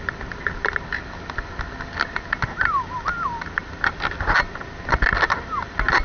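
Ski and boot crunching and clicking on hard-packed snow, irregular and busier in the second half. Two short high gliding tones, one about halfway through and one near the end.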